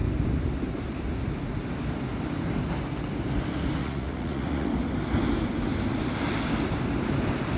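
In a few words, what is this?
ocean surf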